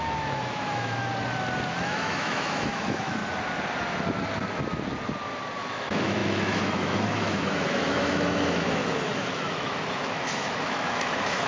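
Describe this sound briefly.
Fire truck siren winding down.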